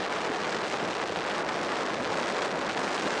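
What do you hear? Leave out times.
Steady wind rushing over the microphone of a Suzuki SV650 motorcycle riding at an even speed, with the bike's V-twin engine running underneath.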